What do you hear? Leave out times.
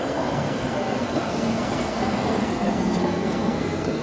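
London Underground Bakerloo line 1972 Stock train running into the platform, with the rumble of wheels on rail and motor whines that glide up and down in pitch. Later a steady high whine holds.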